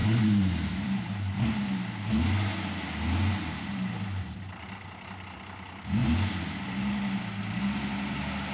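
Old four-wheel-drive's engine being revved in repeated blips, its pitch rising and falling several times, with one more strong rev about six seconds in before it holds a steadier note. It is on a cold first start after standing unused for twelve years.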